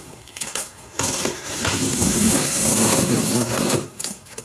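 A taped cardboard shipping box being handled and slit open along its top seam, heard as a few sharp clicks and then a crackly scraping of blade and hands on cardboard lasting about three seconds.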